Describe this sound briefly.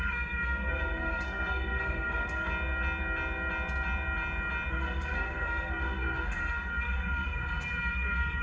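Double-stack freight train rolling slowly through a grade crossing.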